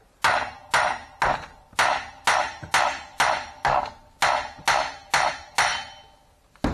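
About thirteen steady metal-on-metal hammer blows, roughly two a second, each with a short ring, driving a hydraulic cylinder's rod outward so the piston knocks against the head gland to drive it out. One duller, heavier thud follows near the end.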